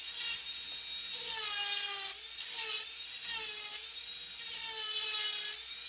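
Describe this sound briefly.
Dremel 4000 rotary tool running through its flex shaft, with a burr carving soft driftwood: a steady high-pitched whine.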